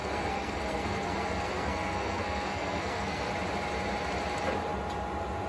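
Monarch engine lathe running with its chuck spinning while a carbide-insert tool faces the end of a small quarter-inch tube. It makes a steady machine hum with a thin, steady whine over it.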